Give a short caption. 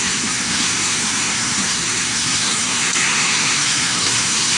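Steady outdoor background hiss.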